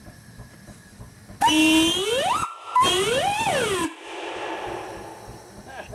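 Steam whistle on a Farquhar overtype engine's boiler, blown in two blasts that make a wolf whistle. The first blast slides up in pitch and the second rises and falls. Steam then hisses on from the whistle and fades away.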